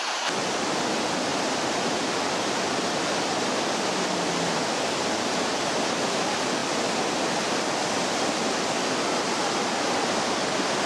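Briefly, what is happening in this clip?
Mountain stream cascading over rocks, a steady rush of water.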